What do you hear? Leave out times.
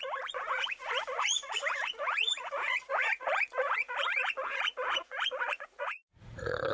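Animal calls.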